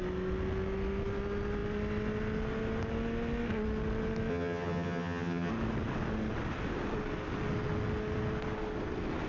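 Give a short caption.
BMW S1000RR superbike's inline-four engine running at highway speed over steady wind rush, its note rising and falling slowly with the throttle and dropping suddenly in pitch a few times.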